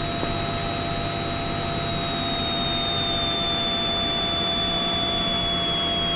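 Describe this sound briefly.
Cabin noise of a Cessna T182T Skylane in flight.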